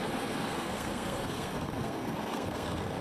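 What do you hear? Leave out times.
Jet boat with a 4.8 L LS V8 and a Berkeley jet drive running under way: a steady, dense rush of engine, water and wind noise.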